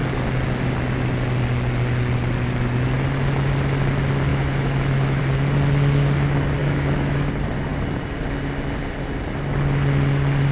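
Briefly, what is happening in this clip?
Motor and propeller of a radio-controlled model Cessna, heard from its on-board camera: a steady drone that steps up and down in pitch several times, over a constant rush of wind noise.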